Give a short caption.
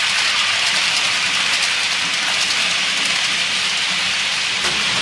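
Model train running on a layout's track: a steady rattling rush of small metal wheels on the rails that swells as the coaches pass close.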